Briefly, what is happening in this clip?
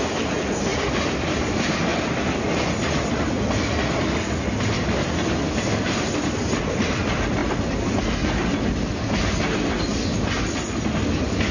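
Freight train cars rolling fast past at close range: a steady rumble of steel wheels on rail, with frequent clicks from the wheels. The passing cars include lumber flatcars, tank cars and boxcars.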